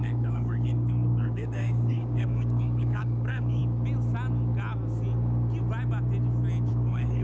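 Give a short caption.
Audi R8's V10 engine just after a cold start.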